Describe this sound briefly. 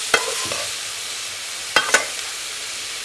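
Vegetables sizzling in oil in an aluminium karahi, with a slotted metal spatula scraping and clacking against the pan as they are stirred.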